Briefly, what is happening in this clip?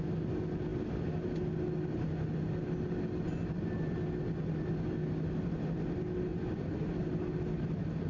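Airbus A319 cabin noise while taxiing: a steady hum from the jet engines at idle, over a low rumble, heard inside the cabin from a seat over the wing.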